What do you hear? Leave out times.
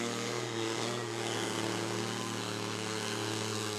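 Oliver tractor engine running hard at a steady pitch under full load, pulling a weight-transfer sled.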